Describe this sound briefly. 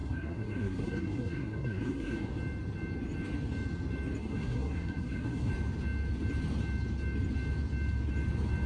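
Double-stack intermodal container train rolling through a grade crossing: a steady rumble and clatter of container well cars on the rails.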